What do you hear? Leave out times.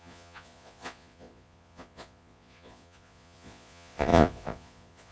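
Handling noise from taking apart an electric unicycle's controller.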